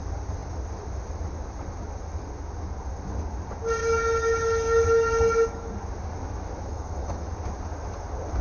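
Steam locomotive whistle giving one blast of under two seconds, about four seconds in, over the steady low rumble of the train running along the line.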